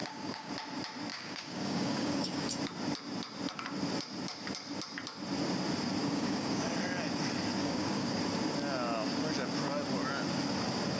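Hand hammer tapping on the transmission of a John Deere 6200 tractor, in two quick runs of sharp blows, about four or five a second, while he works at a jammed spot near the synchronizers. After that only a steady background hum remains.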